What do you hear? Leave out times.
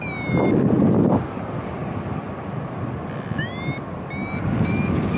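Paragliding variometer beeping in runs of rapid beeps at a steady high pitch, each run opening with a rising chirp, the tone a vario gives while the glider is climbing in lift. Wind rushes on the microphone throughout.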